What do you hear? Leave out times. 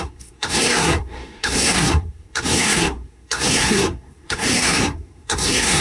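Hand file being pushed across the steel edge of a paper cutter blade held in a vise.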